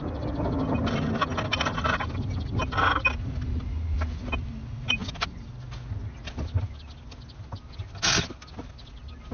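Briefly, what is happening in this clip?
Metal handling clatter: hoist chains rattling and steel scraping and knocking as a hanging truck engine is lifted and worked onto the steel brackets of an engine stand.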